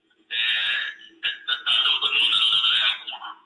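A person's voice talking, thin and tinny like a phone or video-call recording, starting after a gap of about half a second.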